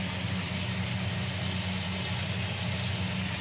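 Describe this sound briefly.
Chicken and onion sizzling in a frying pan, over the steady low hum of a running kitchen extractor hood.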